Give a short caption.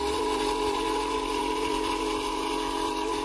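Union Pacific Big Boy No. 4014 steam locomotive's chime whistle blowing, several notes sounding together as one chord.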